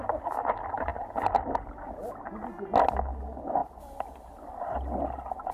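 Muffled stream water heard underwater through a submerged camera: a steady gurgling rush with scattered clicks and knocks, likely from pebbles and bubbles, and an on-and-off low rumble.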